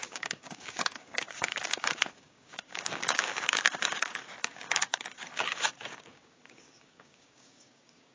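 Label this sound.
plastic wrapper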